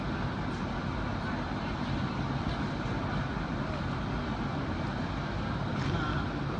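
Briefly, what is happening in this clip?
Steady low rumble of background noise in a large indoor arena, with faint distant voices.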